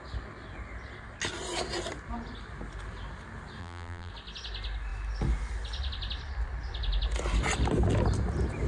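A small bird chirping in short rapid trills, repeated several times, over the crinkling and crackling of a garlic bulb's papery skin being handled. The crackles are loudest in the last few seconds, with a couple of sharp cracks.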